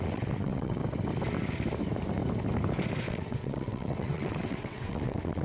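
Fishing boat's engine running steadily, loud and low-pitched, with some wind on the microphone.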